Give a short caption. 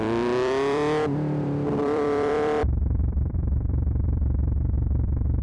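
Motorcycle engine pulling through the gears, the revs climbing and dropping back at each shift.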